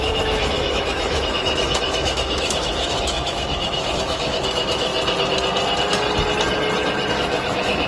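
Remote-controlled toy train running on its track: a steady small-motor whir with fine, fast clicking from the wheels on the rails.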